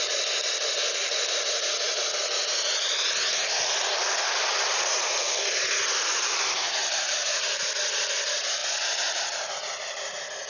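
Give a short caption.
Spirit box radio scanner sweeping through stations.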